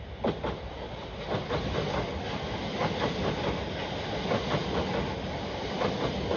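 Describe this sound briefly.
Great Western Railway passenger train running through the station at speed.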